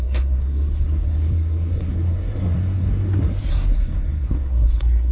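Car driving, heard from inside the cabin: steady low engine and road rumble, with faint clicks about once a second.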